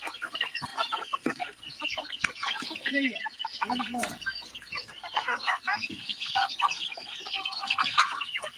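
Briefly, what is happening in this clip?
A large flock of hens clucking and squawking continuously as they crowd in and peck at rice.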